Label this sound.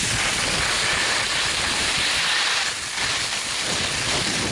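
wind noise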